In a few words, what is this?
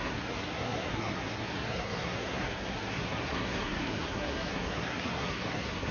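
waterfall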